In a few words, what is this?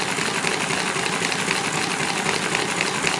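model engine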